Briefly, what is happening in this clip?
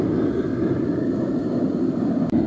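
Gas burner of a backyard metal-melting furnace running with a steady rushing noise.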